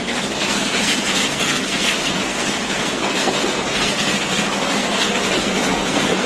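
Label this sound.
steam train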